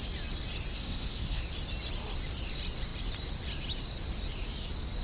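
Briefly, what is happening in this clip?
Steady, high-pitched trilling of a chorus of insects, with faint scattered bird calls.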